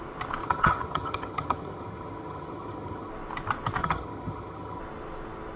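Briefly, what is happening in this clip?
Computer keyboard keys clicking in three short bursts of typing.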